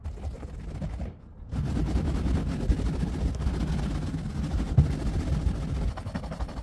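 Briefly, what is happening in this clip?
A leaded stained glass panel handled on a workbench, with sharp knocks and clatters.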